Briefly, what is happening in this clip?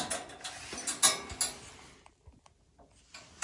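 A cat's paws in a litter box of pellet litter, the pellets crunching and scraping in two short bouts.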